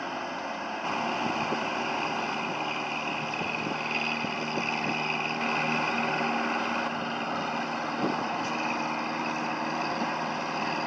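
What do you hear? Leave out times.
Rebuilt Atomic 4 four-cylinder gasoline inboard engine running steadily as the small wooden boat motors along under way, over a rush of water and wind on the microphone.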